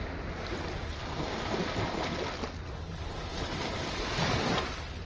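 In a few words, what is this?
waves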